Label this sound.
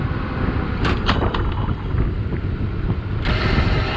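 winch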